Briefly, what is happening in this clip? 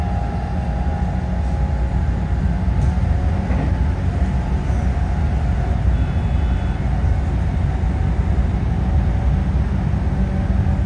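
JR West 221 series electric train running, a steady low rumble of wheels on rail with a faint motor whine that drifts up and down in pitch.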